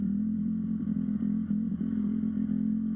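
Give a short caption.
Off-road dirt bike engine running steadily while being ridden.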